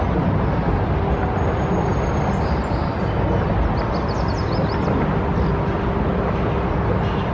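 Steady city background rumble, mostly low and even, with a faint steady hum through it. A few faint high chirps come briefly about four seconds in.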